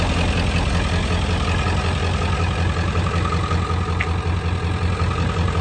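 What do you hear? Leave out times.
1995 Ford F-350's 7.3 Power Stroke turbo-diesel V8 idling steadily with a low, even rumble.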